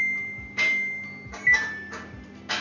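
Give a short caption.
Samsung WW90K5410UX washing machine's control panel beeping as its buttons are pressed over and over.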